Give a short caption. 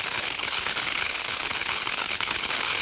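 Firecrackers going off in a steady, dense crackle of small pops mixed with a hiss of sparks, without a pause.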